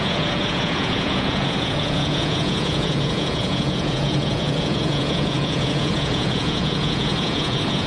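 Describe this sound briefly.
Snack-pellet production line with a twin-screw extruder running.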